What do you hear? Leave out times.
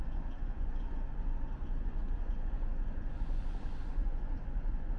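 A diesel locomotive runs with a steady low rumble.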